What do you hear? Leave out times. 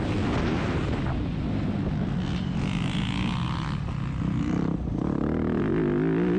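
Yamaha YZ250F four-stroke single-cylinder motocross bike engine at full race pace, revving up and dropping back again and again as the rider throttles, shifts and rolls off for jumps and corners, with wind rushing over the microphone.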